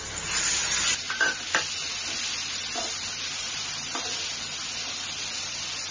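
Freshly chopped tomatoes sizzling in hot oil in a frying pan, a steady hiss that grows stronger about a second in, while a wooden spatula stirs them with a few light knocks against the pan.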